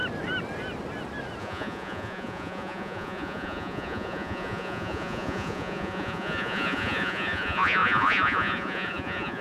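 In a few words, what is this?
ocean surf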